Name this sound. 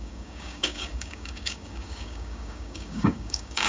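steel ruler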